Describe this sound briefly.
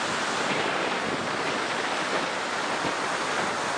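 Flash floodwater rushing loudly and steadily over the concrete energy-dissipator blocks of a desert flood-control channel, churning into standing waves.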